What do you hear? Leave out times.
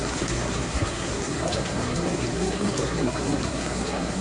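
Top-loading washing machine running a wash cycle: a steady motor hum with the swishing of the load churning in the drum.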